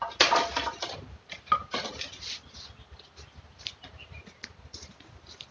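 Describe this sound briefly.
Dry sticks and pieces of wood scraping and knocking on a concrete floor as they are picked up and moved, in irregular bursts.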